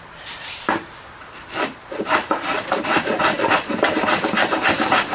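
A hand tool worked rapidly back and forth on the edge of a pine board, about five short scraping strokes a second, starting about one and a half seconds in. A single sharp knock about half a second in.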